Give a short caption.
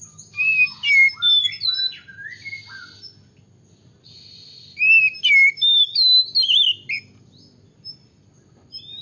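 Male oriental magpie-robin singing: varied whistled notes, rising and falling, mixed with harsh rasping notes. It sings in loud bouts, with softer, scattered phrases in between.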